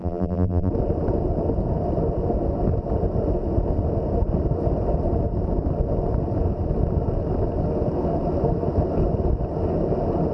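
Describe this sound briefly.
Steady, loud rush of wind on the microphone of a camera carried on a moving bicycle, with a few faint clicks scattered through.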